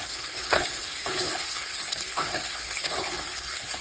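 Onion and bell-pepper chunks sizzling in a frying pan while a spatula stirs them, scraping and knocking against the pan every half second to a second.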